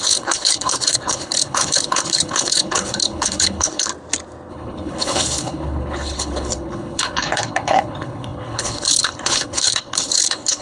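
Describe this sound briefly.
Hand ratchet wrench clicking in long runs of rapid clicks, with a few sharp metal tool clinks and short pauses between the runs.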